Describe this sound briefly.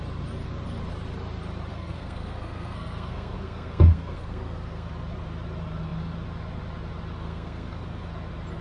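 Unimog 404's petrol straight-six engine running steadily.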